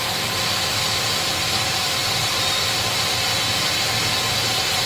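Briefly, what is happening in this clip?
A steady hiss with a faint hum and no distinct events.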